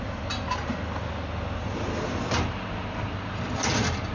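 Ceramic baking dish set onto a wire oven rack and the rack slid into the oven. There are a few clicks, then a loud metallic clatter near the end, over a steady low hum.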